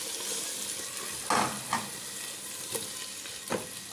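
Marinated prawns sizzling as they fry in oil in a pan. There is a sharp knock about one and a half seconds in, and a few lighter knocks after it, as the prawns are turned in the pan.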